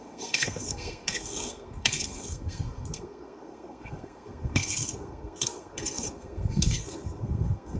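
A metal fork scraping and clinking against a metal plate as noodles and omelette are cut and scooped up, in several short, irregular strokes.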